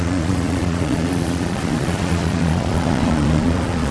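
Street traffic noise with a nearby motor engine running steadily; its low hum shifts in pitch about two-thirds of the way in.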